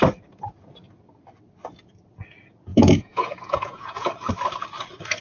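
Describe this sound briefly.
Hands opening a cardboard hanger box of baseball cards and sliding the card stack out: irregular scraping and rustling with small clicks, in short bursts with brief pauses between.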